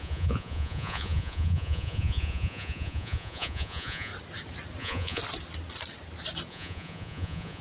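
A gloved hand rubbing and scrunching against a small lead figurine as it is cleaned, with scattered light clicks and crackles and a low rumble of handling.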